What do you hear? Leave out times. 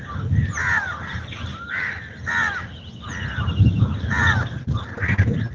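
Crows cawing over and over.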